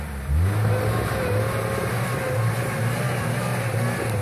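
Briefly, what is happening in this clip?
Lada Niva's four-cylinder engine revving up and down repeatedly under heavy load as the 4x4 churns through deep mud.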